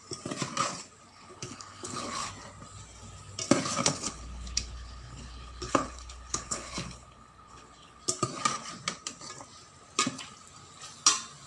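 Metal ladle stirring chicken pieces and spices in a metal rice-cooker pot: irregular scrapes and clinks against the pot, with a few sharper knocks.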